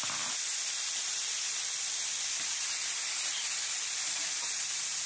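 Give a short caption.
Soy sauce poured into a hot wok of sautéed onion, garlic and ginger, sizzling loudly and steadily as it flash-boils into steam. The sizzle starts suddenly.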